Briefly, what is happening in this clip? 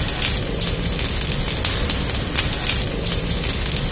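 Burning rubbish fire: a steady stream of small crackles and pops over a low, rumbling hiss of flame.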